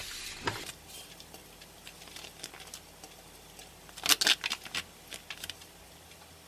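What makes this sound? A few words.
spoon scraping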